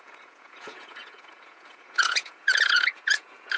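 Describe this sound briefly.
A small animal squeaking.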